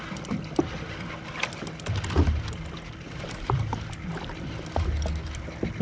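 Small waves lapping and slapping against the hull of a drifting jetski, with scattered light knocks and clicks and a few low thumps.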